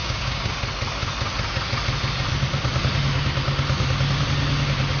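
Porsche 550 Spyder's 1.5-litre air-cooled four-cylinder boxer engine with shaft-driven camshafts and Weber carburettors, running steadily just after being started, growing a little louder about halfway through.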